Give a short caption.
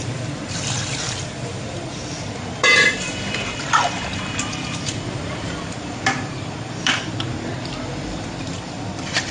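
Water pouring in a steady stream into a metal pot of fried chicken curry, added to turn it into a thin gravy.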